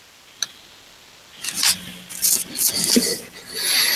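Silence for the first couple of seconds, then a handful of faint, sharp clicks from someone working a computer, the first and loudest about two seconds in. A short, soft rustle follows near the end.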